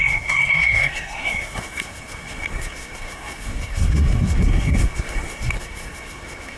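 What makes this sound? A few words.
rooster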